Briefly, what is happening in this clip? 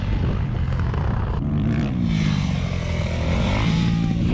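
Dirt bike engine revving, its pitch rising and falling several times as the throttle is worked.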